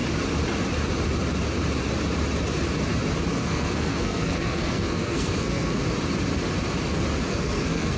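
Steady low rumble and hiss of big diesel coaches idling.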